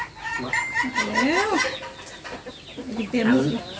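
Chickens clucking, with one long, steady call lasting about the first two seconds. People's voices are heard briefly.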